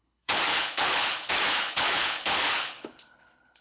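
Five rapid 9mm pistol shots from a Glock 43 firing Hornady 115 gr Critical Defense, about two a second. A few light metallic clinks follow as the spent brass casings land.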